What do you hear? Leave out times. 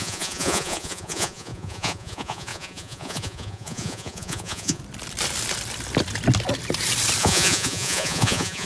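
Leaves and dry leaf litter rustling and crinkling as the plants in a quail enclosure are brushed aside.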